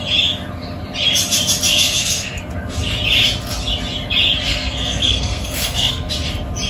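A small bird chirping again and again, in short, high calls.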